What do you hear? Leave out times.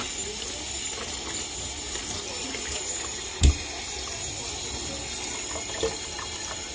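Kitchen tap running a thin stream into a stainless steel sink.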